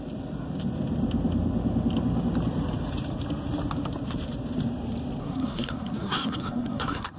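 Car cabin noise while driving slowly on a wet, slushy road: a steady low engine and tyre rumble. A few sharp clicks come in the last two seconds, the last one the loudest.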